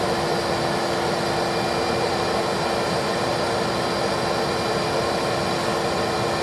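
Bee vacuum's motor running steadily, a constant hiss with a steady hum and a high whine, sucking honey bees out of a bird house through its hose.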